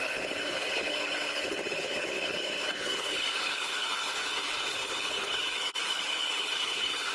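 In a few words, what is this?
hand mixer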